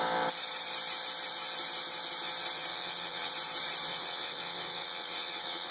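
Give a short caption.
Powder-coating equipment running: a steady motor hum with air hiss.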